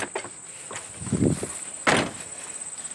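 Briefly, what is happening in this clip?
Crickets trilling steadily in a single high continuous tone.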